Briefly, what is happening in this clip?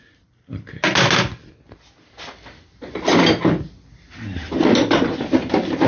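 Workshop handling noises: several separate bursts of clattering and scraping of metal parts.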